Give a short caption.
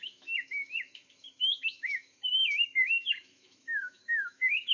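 Poksay mandarin (chestnut-capped laughingthrush) singing: repeated quick phrases of short slurred whistled notes, with two brief pauses.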